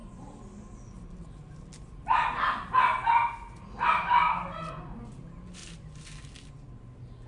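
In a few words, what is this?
dog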